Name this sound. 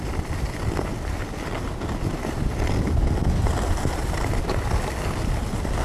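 skis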